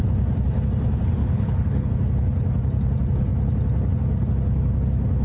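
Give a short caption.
Scania R580 truck's V8 diesel engine and road noise heard inside the cab at motorway cruising speed.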